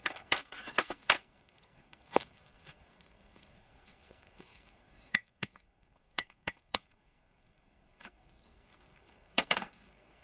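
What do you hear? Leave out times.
Meat cleaver striking a round wooden chopping block while crushing and mincing garlic cloves.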